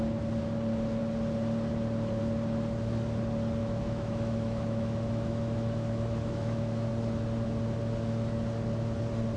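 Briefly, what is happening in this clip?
Jet ski engine running steadily at cruising speed, with water rushing past the hull.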